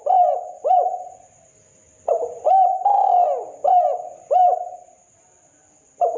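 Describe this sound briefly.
Spotted dove cooing persistently.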